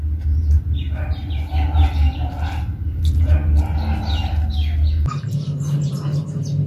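Birds chirping in repeated short calls, over a low steady hum that steps up in pitch about five seconds in, with soft chewing and mouth clicks from someone eating rice by hand.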